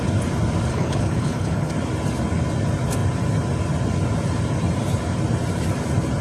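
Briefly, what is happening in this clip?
A vehicle engine idling with a steady low rumble, heard from inside a pickup's cab.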